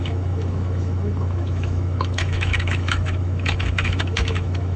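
Computer keyboard being typed on: irregular key clicks, starting about two seconds in, over a steady low hum.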